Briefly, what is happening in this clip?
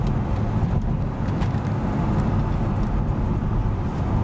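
2005 Corvette Z51's LS2 V8 running under way with tyre and road noise, heard from inside the cabin.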